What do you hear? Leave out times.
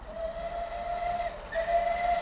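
Steam whistle of the Southern Railway Merchant Navy class Pacific 35028 Clan Line.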